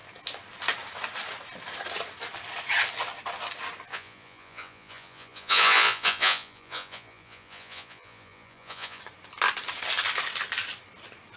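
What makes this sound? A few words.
packing tape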